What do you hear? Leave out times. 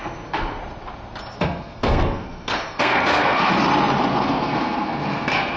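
Glass door and a wooden furniture dolly knocking and clattering as someone carries the dolly inside.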